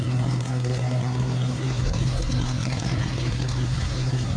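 Hawker Hurricane's Rolls-Royce Merlin V12 engine idling steadily as the fighter taxis, a constant low drone.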